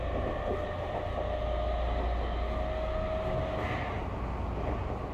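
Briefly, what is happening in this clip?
Tokyu 5000 series electric train running, heard from inside the passenger car: a steady low rumble with the wheels clicking over rail joints.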